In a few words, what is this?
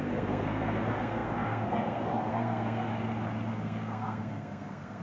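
car engine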